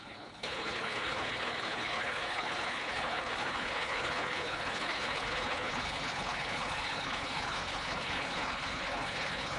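Aircraft refuelling truck running with its fuel pump engaged: a steady engine hum with a faint whine. It starts abruptly about half a second in and changes tone slightly about five and a half seconds in.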